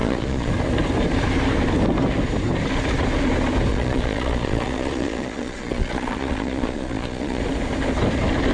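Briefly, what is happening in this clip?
A mountain bike rolling fast down a gravel and hardpack trail: a continuous rumble of tyres on loose stones, with the bike's chain and parts rattling over the bumps.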